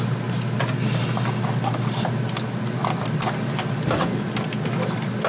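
DDR2 memory sticks being handled and pressed into motherboard DIMM slots: scattered plastic clicks and rubbing. The loudest sharp clicks come near the end, as a slot's retaining latches snap shut, the sign that the stick is seated and secure.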